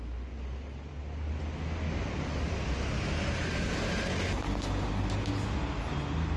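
Street traffic noise: cars passing with a steady low engine rumble, and a few brief clicks about three and a half to four and a half seconds in.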